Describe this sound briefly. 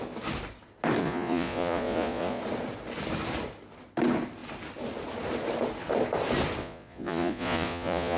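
Ceramic bio-media rings being thrown by hand into a Bakki shower tray, clattering and clinking against each other and the tray in irregular knocks.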